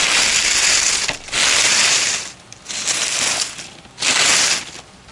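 Dry dead leaves crunching and rustling in four crackly swishes about a second apart, followed by a few small ticks near the end.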